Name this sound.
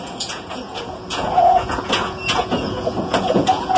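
dove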